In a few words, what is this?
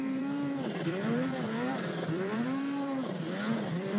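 snowmobile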